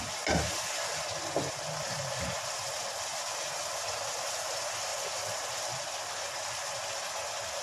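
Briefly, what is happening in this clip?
Chicken and vegetables sizzling in a wok over a low flame, with a spoon stirring through them and knocking against the wok now and then in sharp clicks.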